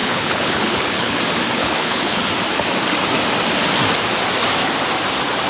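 Small waterfall cascading over rocks, a steady rush of water.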